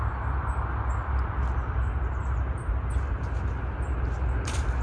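Outdoor ambience: a steady low rumble and hiss, with repeated faint high chirps and a brief rustling hiss near the end.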